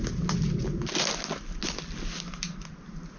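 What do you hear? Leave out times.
Brush being chopped out and cleared by hand: leaves and stems rustling and crunching, with sharp snaps at irregular intervals.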